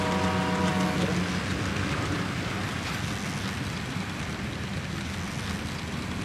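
HO-scale model passenger train with EMD F-unit diesels passing close by. A multi-note horn chord sounds and stops about a second in, leaving the steady rumble of the train running past, which eases slightly near the end.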